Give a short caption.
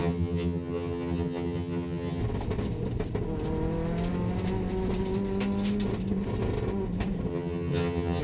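A rally car's engine, heard from inside the cabin, revving hard through the gears.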